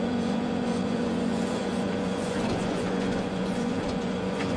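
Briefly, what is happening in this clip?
Volvo EC380D excavator heard from inside its cab: the diesel engine runs steadily under working load, and its pitch shifts now and then as the hydraulics take up and release load. A few sharp knocks sound through it.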